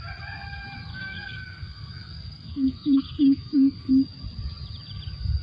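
Greater coucal calling a run of five low hoots, about three a second, in the middle. High thin bird chirps and whistles at the start, over a steady high insect drone.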